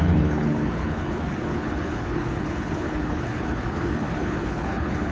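The tail of a cruise ship's deep horn blast, a steady chord of low tones, dying away about half a second in. A steady low rumble of harbour background follows.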